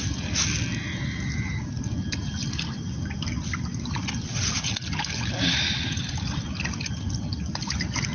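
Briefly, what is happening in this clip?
Fish splashing at the water's surface as they snatch bits of food floating on it.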